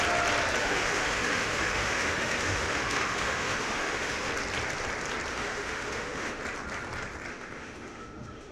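A crowd applauding: dense, steady clapping that fades down over the last few seconds.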